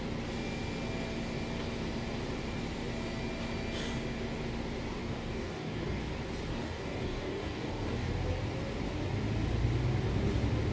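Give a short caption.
Volvo B9TL double-decker bus's diesel engine heard from inside the cabin.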